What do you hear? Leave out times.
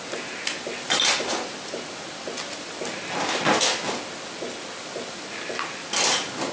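Handling noise from strips of dried chicken being laid onto a ceramic plate on a stainless-steel worktop.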